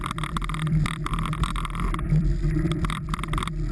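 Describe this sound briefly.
A vehicle engine running steadily at speed, loud and close, with a noisy haze of road and wind noise.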